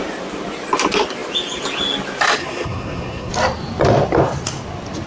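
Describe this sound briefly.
Sharp clicks of a screwdriver working the screws in the back of a Bose 301 Series V speaker cabinet.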